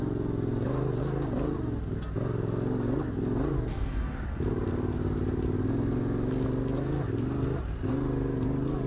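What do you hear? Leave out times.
Yamaha Ténéré 700's parallel-twin engine running on the move, its pitch rising and falling repeatedly with throttle and gear changes.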